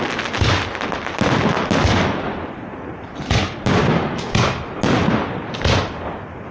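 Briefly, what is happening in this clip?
Fireworks display.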